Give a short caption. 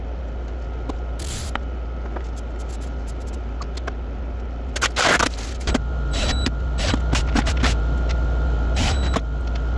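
Scattered clicks, taps and scrapes of hinge hardware and screws being handled and fitted on a plywood lid, over a steady low hum.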